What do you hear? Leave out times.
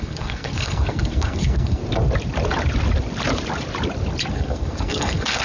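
Wind rumbling on the microphone aboard a small fishing boat.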